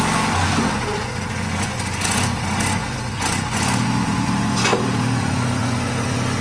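Argo eight-wheeled amphibious ATV's small engine running under load as the vehicle drives onto a steel ramp, its pitch shifting and then pulling harder and steadier from about three and a half seconds in, with a few short sharp knocks.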